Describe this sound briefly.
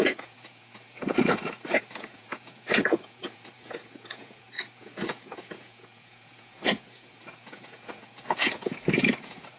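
Small metal clicks, taps and scrapes of a 1/2-inch combination wrench being fitted to and turned on a nut and bolt in a metal bracket holding brass bushings.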